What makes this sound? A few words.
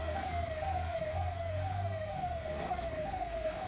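siren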